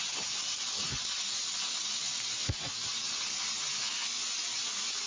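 Frozen steak searing in hot olive oil in a frying pan: a steady sizzling hiss, with a single sharp knock a little under two and a half seconds in.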